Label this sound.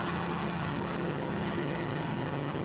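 vehicle engine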